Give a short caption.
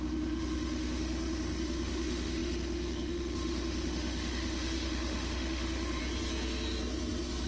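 Bandsaw running steadily and cutting through a thick wood burr that is turned against the blade on a circle-cutting jig.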